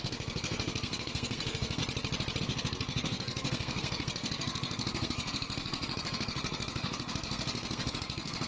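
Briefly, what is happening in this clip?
Engine-driven circular sawmill running steadily, its motor chugging in fast, even pulses while the large blade saws through a mahogany log with a high, continuous hiss.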